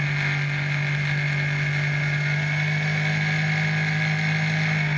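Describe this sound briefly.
Piranha off-road buggy's engine running steadily at cruising speed, heard on board, its pitch shifting slightly a few times as the speed changes.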